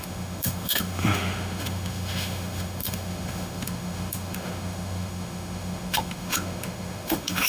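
Stanley knife scoring and cutting across a hive's viewing panel along a straight edge: light scraping and scattered sharp clicks as the blade works through. A faint low hum runs underneath.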